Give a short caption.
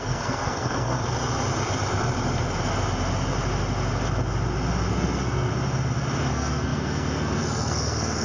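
Tractor engine towing a passenger trailer.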